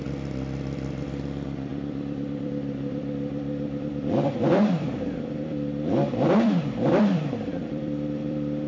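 A 2015 Yamaha YZF-R6's inline-four idling steadily through an aftermarket M4 exhaust. The throttle is blipped three times: once about halfway through, then twice in quick succession a couple of seconds later, each time the revs rising and falling straight back to idle.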